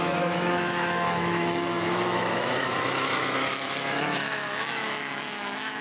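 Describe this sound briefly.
Several autocross race cars' engines revving hard on a dirt track, their pitch climbing and dropping again and again with the gear changes.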